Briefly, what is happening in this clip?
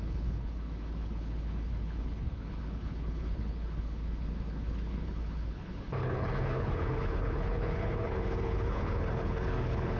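Polaris Ranger side-by-side running as it is driven, heard from inside the cab, a steady engine hum with road and wind noise.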